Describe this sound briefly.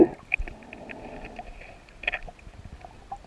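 Underwater.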